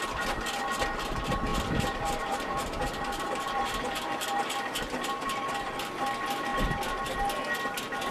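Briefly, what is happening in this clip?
Steam traction engines running as they drive across a grass arena, with a fast ticking and several steady high tones held throughout.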